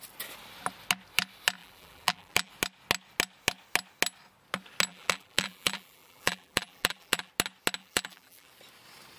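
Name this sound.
hoof rasp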